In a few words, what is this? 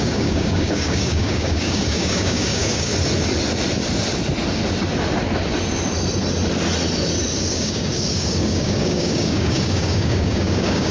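freight train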